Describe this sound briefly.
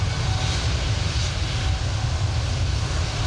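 Boeing 787-9 jetliner's Rolls-Royce Trent 1000 turbofans running as it taxis onto the runway.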